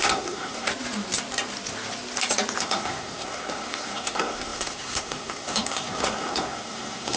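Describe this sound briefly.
Cardboard jigsaw puzzle pieces being handled and fitted into a frame puzzle: irregular light clicks and taps as pieces are picked up, dropped and pressed into place, with soft sliding between them.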